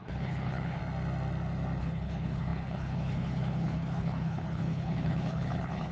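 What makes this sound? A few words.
engine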